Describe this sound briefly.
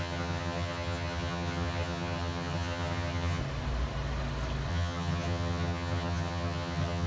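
Catit Flower Fountain running: its small electric pump humming steadily under water bubbling up and splashing out of the flower top at full flow.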